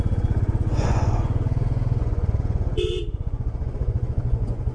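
Motorcycle engine running at low speed with a fast, even beat in slow, crowded traffic. A vehicle horn honks once, briefly, about three seconds in.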